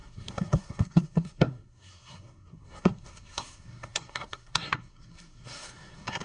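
Plastic engine air filter housing cover being worked back into place by hand: an irregular run of hard plastic clicks and knocks, thickest about half a second in and again around three and a half to four and a half seconds in.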